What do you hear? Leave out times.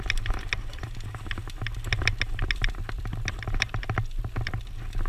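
Mountain bike riding fast down a dry, leaf-covered dirt trail, its tyres rolling over leaves and twigs with a constant scatter of small clicks and rattles from the bike. Heavy wind rumble on the bike-mounted camera's microphone underlies it all.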